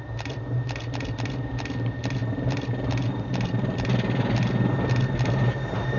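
Bavarian Zugspitze Railway electric railcar coming up close at low speed: a steady low hum growing louder, with a run of sharp clicks, two or three a second.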